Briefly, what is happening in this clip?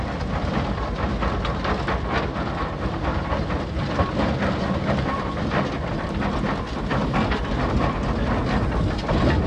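Case steam traction engine driving past, its engine and gearing clattering and hissing steadily, growing louder as it comes close.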